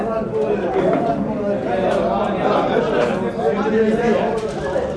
:jaramanah: :abu antars cafe: - eleven